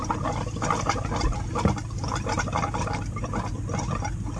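Thin stream of water pattering and spitting from a boat's galley faucet into a stainless steel sink in irregular little spatters, over the low steady hum of the freshwater pump. The water heater is still filling with antifreeze and has air in it, so the line runs unevenly.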